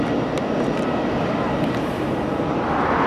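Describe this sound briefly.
Airbus A319 jet airliner's CFM56 turbofan engines running at taxi idle.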